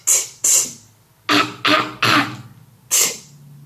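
A woman's voice sounding out the letter T in short, breathy puffs, about eight in a row, a couple of them joined to a short vowel as in 'ta'.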